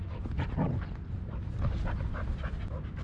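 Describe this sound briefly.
A dog panting steadily, heard close up, with a few louder rustles and bumps scattered through.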